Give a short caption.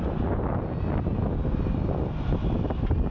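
Wind buffeting the microphone over passing road traffic: a bus goes by.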